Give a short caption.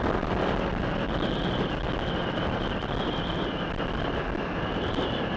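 Motorcycle riding at a steady speed: wind rushing over the microphone, with the engine of a Kawasaki ZX-6R inline-four sport bike running steadily under it.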